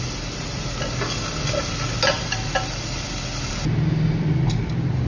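Dried shrimp sizzling in hot oil in a stainless steel pot, with a few light clicks from stirring against the pot. The sizzle drops out suddenly about three and a half seconds in.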